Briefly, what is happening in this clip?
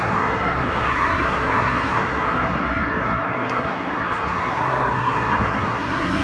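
Road traffic: several cars passing one after another on a road, tyre and engine noise swelling and fading over continuous traffic noise.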